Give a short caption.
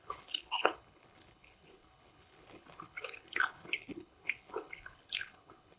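Close-miked mouth sounds of eating a soft chocolate dessert off a skewer.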